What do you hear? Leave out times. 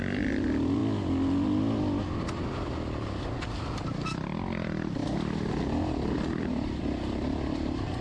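Enduro dirt bike engine under the rider, revving up and down continuously with the throttle over fast trail, with scattered knocks and rattles from the bike over rough ground.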